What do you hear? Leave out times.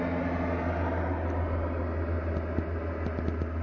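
Twin-engine turboprop airliner climbing out overhead.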